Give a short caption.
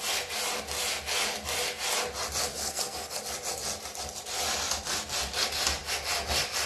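Rust being scoured by hand off the steel scabbard of a WW2 K98 bayonet. Uneven scraping strokes come first.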